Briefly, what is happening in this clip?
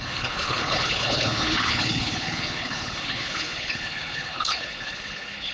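Scattered metal clinks and knocks from tools and parts being handled.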